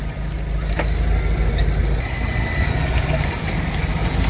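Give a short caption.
A car running low and steady as its tyre rolls over plastic toys.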